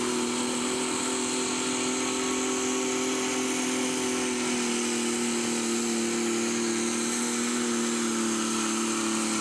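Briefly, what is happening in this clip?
Turbocharged diesel engine of a pro stock Cub Cadet pulling garden tractor running hard and steady under load during a pull.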